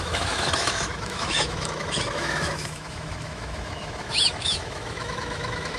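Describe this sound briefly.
Redcat Gen8 Scout II RC crawler's brushless electric motor and geared drivetrain whining as it crawls over wooden boards, the pitch changing with the throttle. A few sharp knocks as the tyres and chassis hit the wood.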